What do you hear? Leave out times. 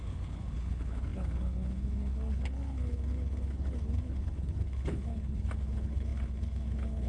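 Inside a moving car.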